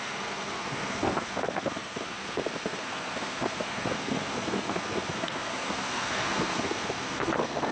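Wind rushing over the microphone in uneven gusts, with surf washing on a reef-lined beach behind it.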